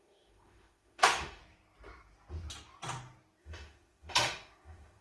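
Computerised embroidery machine giving a series of sharp, uneven clunks as it is run with a heavy-turning drive, the loudest about a second in. The repairer puts it down to a shorted motor being forced to turn.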